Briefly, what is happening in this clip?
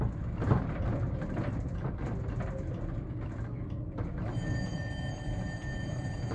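Tram running over street track, a steady rumble with irregular clicks and knocks as the wheels pass rail joints and crossings.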